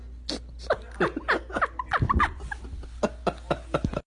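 Kitten giving a rapid run of short, high mews, each one sliding down in pitch.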